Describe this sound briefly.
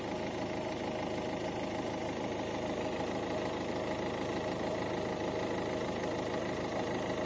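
Ford C-Max 1.6 TDCi four-cylinder diesel engine idling steadily, fully warmed up, heard close up in the open engine bay.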